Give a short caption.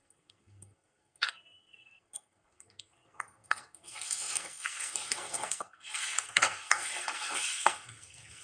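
Hot oil sizzling and crackling in a kadhai as chopped aromatics and spices fry, with a spoon stirring against the pan.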